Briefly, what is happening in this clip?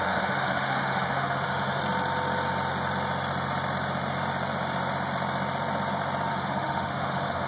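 Ford 1910 compact tractor's three-cylinder diesel engine running steadily as it skids a load of logs behind it, slowly fading as it pulls away.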